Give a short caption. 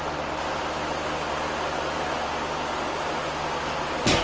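A 140 kg barbell loaded with rubber bumper plates touches down on the lifting platform between reps.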